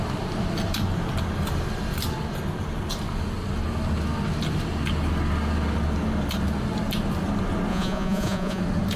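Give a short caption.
Steady hiss and rumble of heavy rain, with scattered sharp clicks and crunches of people biting and chewing raw fruit.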